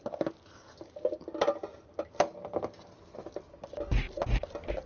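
Minced fish paste worked by hand in an enamel bowl: irregular wet squishing and smacking, then, in the last second or so, the paste slapped hard into the bowl in dull thumps about three a second, done to firm its texture.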